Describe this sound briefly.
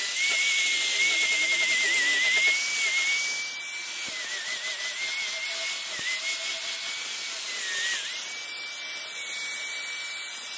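Handheld angle grinder with a sanding disc running and sanding carved teak wood: a high motor whine that holds steady and dips in pitch whenever the disc is pressed into the wood, over the hiss of abrasion.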